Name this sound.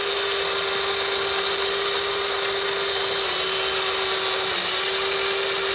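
electric motor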